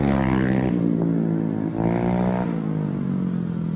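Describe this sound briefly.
Honda Beat scooter's stock engine through an aftermarket racing exhaust.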